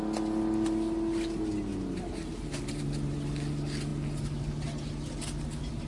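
An engine running steadily; about one and a half seconds in its pitch drops and it settles at a lower, steady pitch.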